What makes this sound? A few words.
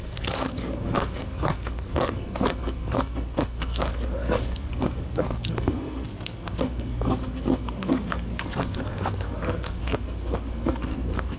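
eating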